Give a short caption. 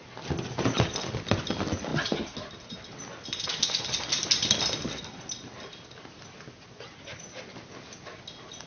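Puppy playing with a crinkly Luna Bar wrapper.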